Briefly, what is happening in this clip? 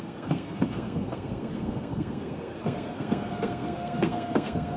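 Train running on the rails, with wheels clattering over the rail joints.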